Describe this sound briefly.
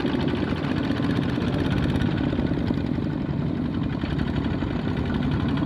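Kubota ZT155 horizontal single-cylinder diesel engine of a two-wheel walking tractor running steadily with a fast, even knocking beat while the tractor pulls a loaded trailer through mud.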